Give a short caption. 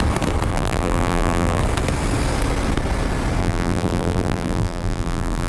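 KTM Duke 390's single-cylinder engine under hard acceleration.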